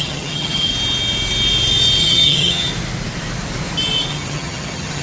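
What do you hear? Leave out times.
Busy Indian street traffic.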